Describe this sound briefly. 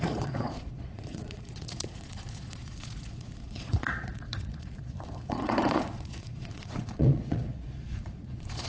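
Bingsu bead slime being stretched, folded and squeezed by hand: its beads crunch and crackle in bursts.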